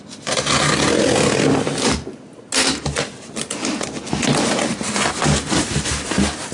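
Box cutter slicing through plastic packing tape on a cardboard box, then the tape tearing and the cardboard flaps being pulled open, in a run of irregular scrapes, rips and clicks.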